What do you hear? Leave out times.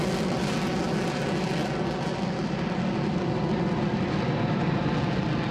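F-16CJ fighter jet flying past, its jet engine noise loud and continuous, with a sweeping, phasing whoosh as the pitch bands shift.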